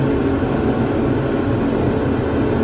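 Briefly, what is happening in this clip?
A steady mechanical whir, even in level throughout.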